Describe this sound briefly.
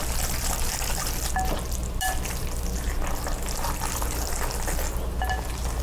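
Wooden chopsticks tossing noodles through thick, spicy red sauce in a glass bowl. The mixing makes a steady wet, sticky squelching that swells and fades, with a few sharp clicks of the chopsticks against the glass.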